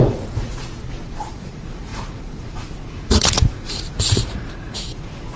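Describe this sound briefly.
Handling noise from the recording phone being picked up and moved against clothing.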